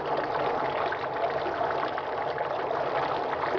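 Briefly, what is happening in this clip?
Running water, a steady continuous splashing and trickling.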